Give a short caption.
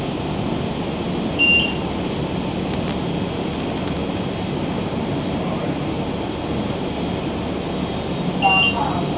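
Steady engine and road noise inside a 2018 Gillig Low Floor transit bus under way.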